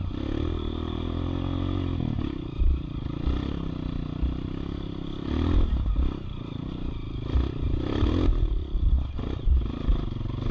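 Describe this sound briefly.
Dirt bike engine revving up and down under load as it climbs a rough trail, with repeated clattering knocks as the bike is jolted over rocks and ruts.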